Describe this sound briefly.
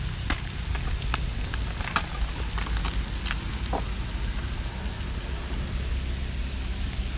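Outdoor background noise.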